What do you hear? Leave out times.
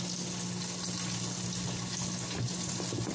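Cooking oil heating in a pan, a steady sizzling hiss under a low hum. A few short clicks and knocks come from the plastic blender jar as its lid is twisted open.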